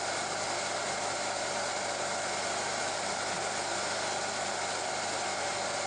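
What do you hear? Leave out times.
A 230 V induction motor running steadily at about 2800 rpm, spinning a neodymium-magnet disc, with a steady hum and whine.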